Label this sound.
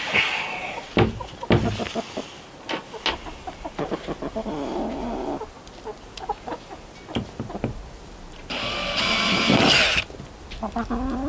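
cordless drill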